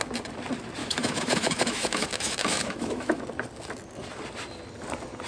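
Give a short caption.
Cardboard box being slid up off a foam-packed griddle: cardboard scraping and rustling against styrofoam, with scattered knocks and taps.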